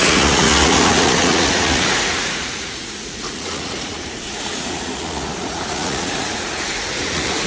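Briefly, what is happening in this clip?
Small ocean waves breaking and washing up a sandy beach.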